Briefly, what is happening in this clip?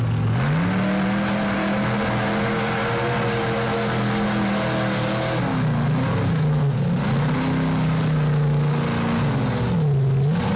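Ford Explorer mega mud truck's engine at full throttle through a mud bog, revving loud and high, its pitch repeatedly dropping and climbing again.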